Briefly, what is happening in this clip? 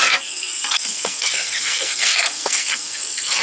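Irregular light clicks and taps, with insects chirring.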